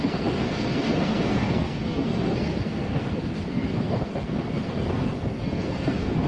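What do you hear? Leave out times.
Steady rumble and clatter of a Pakistan Railways passenger train's wheels on the rails as it runs along the line, heard from beside the coach.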